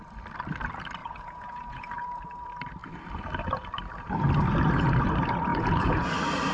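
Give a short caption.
Scuba diver breathing through a regulator underwater.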